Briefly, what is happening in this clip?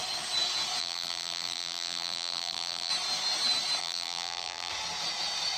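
Electric rotary drum grater running steadily with a high whine while grinding hazelnuts.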